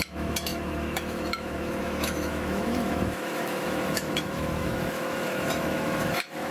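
A boat's engine running steadily, with scattered sharp clinks of a spoon and fork against a plate.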